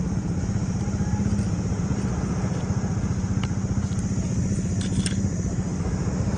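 Steady, even engine-like rumble with a fast low pulsing, like a motor idling, with a few faint clicks over it.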